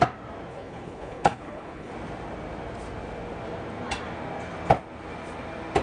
力行菜市場, Sanchong Dist., New Taipei City - In the Market
In the Market, Chicken sounds
Sony Hi-MD MZ-RH1 +Sony ECM-MS907